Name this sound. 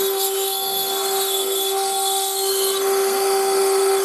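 CNC router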